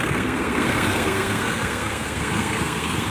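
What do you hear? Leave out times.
Swaraj 855 FE tractor's three-cylinder diesel engine running steadily under load, driving a rotary tiller through flooded paddy mud.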